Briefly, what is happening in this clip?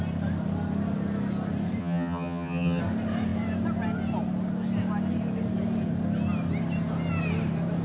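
A steady low engine-like drone that shifts in pitch a few times, with faint talk from people around it.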